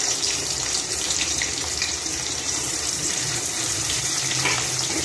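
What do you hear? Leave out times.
Sliced onions sizzling and crackling in hot oil in an aluminium kadai, with a few scrapes and taps of a spoon as they are stirred.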